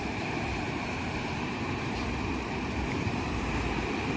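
Surf washing in with wind buffeting the microphone: a steady rushing noise with low rumbling gusts.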